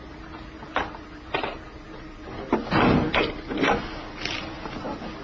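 A car's trunk lid being shut, closing with a thud about two and a half seconds in. A few light clicks and knocks come before and after it.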